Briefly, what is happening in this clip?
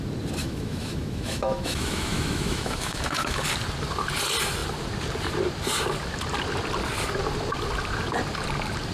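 Water sloshing in an aluminium pot as it is stirred with a coconut-shell ladle to dissolve palm jaggery, with scattered short knocks and clicks.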